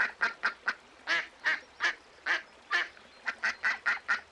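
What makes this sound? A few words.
duck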